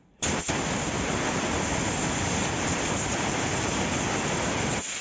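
A loud, steady hiss of a spray jet blasting onto the threaded end of a hydraulic cylinder rod to clean it. It starts abruptly about half a second in and stops about five seconds in.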